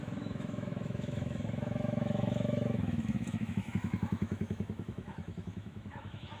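A small engine running with a steady hum; about two and a half seconds in its pitch drops and it settles into an even, pulsing putter that slowly fades.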